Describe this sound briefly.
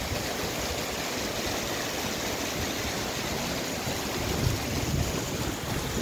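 Small waterfall splashing down over rocks into a rocky stream: a steady rush of falling water.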